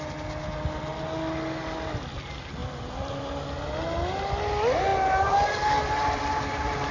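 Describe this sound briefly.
Electric RC speedboat on a 6S battery running flat out.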